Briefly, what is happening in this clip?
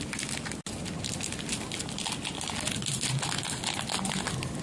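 Plastic candy wrapper crinkling and tearing as a wrapped sweet is opened by hand.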